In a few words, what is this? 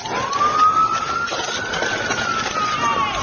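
police siren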